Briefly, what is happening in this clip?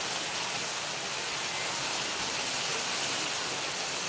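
Steady rain falling on wet paving.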